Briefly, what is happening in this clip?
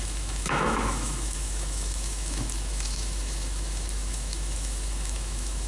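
Onions frying in oil and butter in a large pan: a steady, fairly quiet sizzle with faint crackles.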